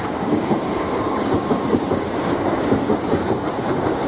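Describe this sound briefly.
Southeastern electric multiple-unit trains passing through the station: steady rolling noise with wheels clattering over rail joints, first from a Class 465 Networker.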